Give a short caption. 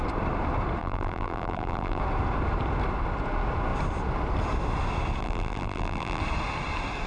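Wind rushing over the microphone of a bike-mounted camera during a fast downhill ride, with the hum of bicycle tyres rolling on asphalt. The noise swells and eases with the speed of the descent.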